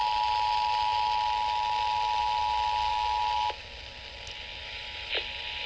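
Emergency Alert System attention signal, the steady two-tone alert, played over an FM broadcast through a radio's speaker with hiss behind it. It drops away suddenly about three and a half seconds in, leaving fainter static and a click near the end.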